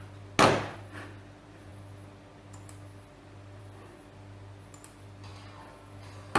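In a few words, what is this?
object on table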